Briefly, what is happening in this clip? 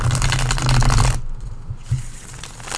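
A tarot deck being riffle-shuffled: two rapid purring riffles of the cards.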